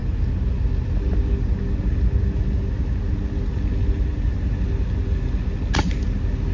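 Truck engine idling with a steady low hum, and one sharp crack about five and a half seconds in.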